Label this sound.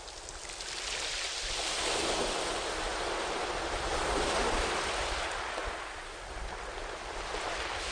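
ocean waves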